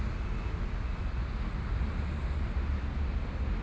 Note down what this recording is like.
Outside the airport, Fountain, Traffic Sound